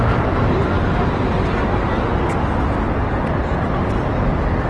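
Busy city street ambience: a steady hum of traffic and passers-by, with a few faint clicks.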